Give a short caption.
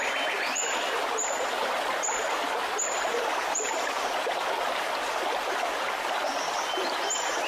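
A steady rushing hiss like rain or running water.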